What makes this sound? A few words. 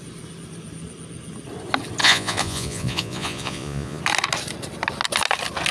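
plastic bottle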